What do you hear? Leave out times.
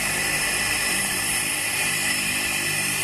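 Cessna Caravan's single Pratt & Whitney PT6A turboprop running steadily at low power on the ground, propeller turning, with a steady high turbine whine over the deeper propeller hum.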